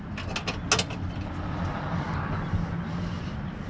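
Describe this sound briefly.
Hand tools on the condenser mounting hardware: scattered metal clinks.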